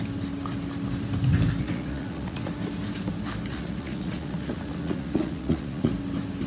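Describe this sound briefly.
Pencil sketching on paper: many quick, short scratching strokes, faint, over a steady hum.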